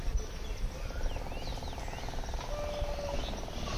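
Small birds chirping in short, quick calls over a steady buzzing drone that fades out just before the end.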